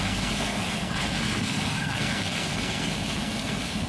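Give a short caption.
Ground-level paving fountain, its rows of water jets shooting up and falling back onto the wet stones in a steady splashing hiss, with a low rumble underneath.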